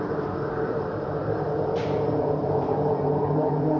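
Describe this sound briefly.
The soundtrack of a projected video artwork, playing through loudspeakers.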